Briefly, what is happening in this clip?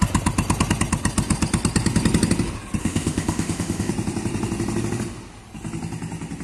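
Old Royal Enfield Bullet's single-cylinder engine running through a Madras-quality silencer, its exhaust beating in a loud, even pulse.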